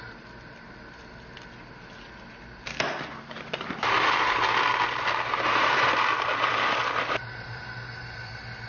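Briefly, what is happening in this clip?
Kitchen plating sounds.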